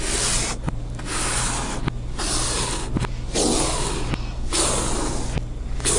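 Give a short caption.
Chalk stroking across a blackboard, played in reverse.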